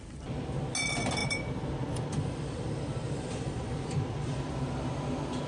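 Glass bottle clinking against the other glass bottles as it is taken from a refrigerated drinks case: one bright clink about half a second in that rings briefly, over a steady low hum.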